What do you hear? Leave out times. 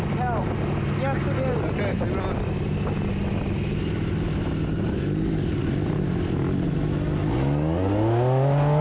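Side-by-side UTV engine heard from the open cockpit, its pitch climbing and dropping repeatedly as it is driven over sand dunes, with wind and tyre noise throughout.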